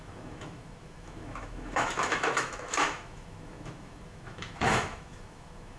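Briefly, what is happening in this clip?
Clicks and knocks of things being handled on a kitchen counter.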